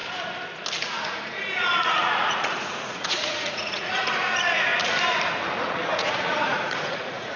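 A hand-pelota rally: the hard leather ball is struck with bare hands and smacks off the front wall and the wooden floor of the fronton. It makes a series of sharp cracks, roughly one or two each second, ringing in the big hall.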